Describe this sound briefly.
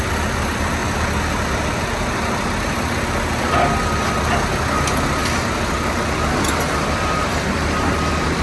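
Caterpillar 325C excavator's diesel engine running steadily with a low drone while the machine swings its house and boom around.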